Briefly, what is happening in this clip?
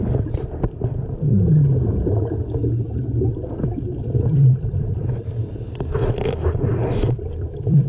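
Muffled underwater sound, as picked up by a camera in a dive housing.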